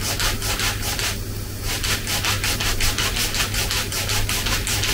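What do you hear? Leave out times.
Hand ratchet clicking in quick, even runs as cylinder head bolts are run down.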